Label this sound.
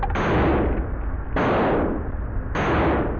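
rifle gunshot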